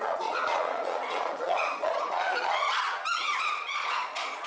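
A group of chimpanzees screaming all at once in a fight, many loud overlapping calls with a run of sharp rising shrieks about three seconds in.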